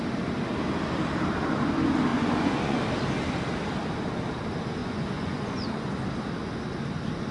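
Steady low rumble of distant engine noise over a hiss, swelling a little between about one and a half and three seconds in. Two faint short high chirps, one near the start and one about five and a half seconds in.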